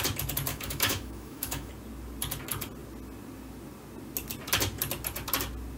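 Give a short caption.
Computer keyboard typing, faint, in several quick runs of keystrokes with pauses between them.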